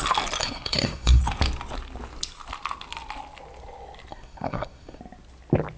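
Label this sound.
ice chewing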